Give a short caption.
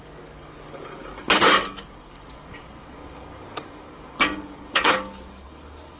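Firewood processing machine at work on logs.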